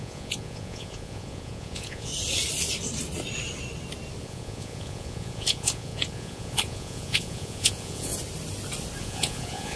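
Eating by hand: blue swimming crab (alimasag) shells cracking and being picked apart, giving scattered sharp cracks and clicks that come more often in the second half, with chewing.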